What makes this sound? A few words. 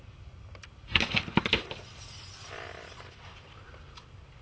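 turkey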